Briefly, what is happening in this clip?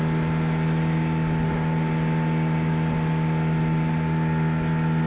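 Outboard motor of a small passenger boat running steadily at constant speed, a loud, even engine drone with no change in pitch.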